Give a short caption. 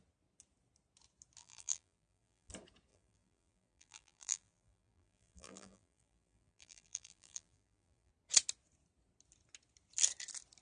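Rock Island M206 .38 Special revolver being handled for reloading: scattered sharp metallic clicks of the cylinder and of cartridges going into and out of the chambers.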